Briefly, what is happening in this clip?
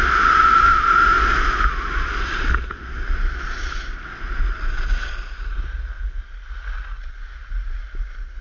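Wind rushing and buffeting over an action camera's microphone, with the hiss of sliding over packed snow, during a fast run down a ski slope.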